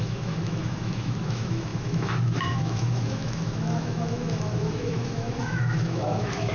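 Butter sizzling and frothing as it melts in a nonstick frying pan, over a steady low hum. A wooden spatula moves it around at first, with a few light knocks about two seconds in.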